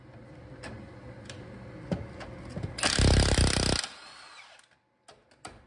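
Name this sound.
impact wrench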